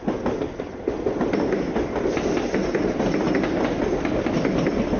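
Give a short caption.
Tobu Tojo Line electric commuter train running past close by, its wheels clacking over rail joints and points.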